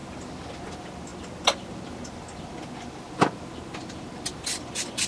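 Socket ratchet clicking as a spark plug is tightened into the cylinder head: two single sharp clicks, then near the end a run of about six clicks, roughly four a second.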